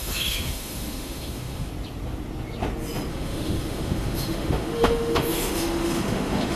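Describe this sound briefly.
Enoshima Electric Railway (Enoden) electric train passing close by, its wheels clicking over the rail joints, with a squealing whine from the wheels and motors.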